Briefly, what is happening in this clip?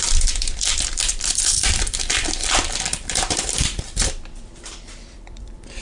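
Foil trading-card pack wrapper being torn open.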